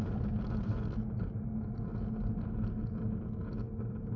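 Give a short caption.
A car driving on a snow-covered road, heard from inside the cabin: a steady low engine hum mixed with rolling noise from Continental ExtremeContact DWS06 tyres on packed snow.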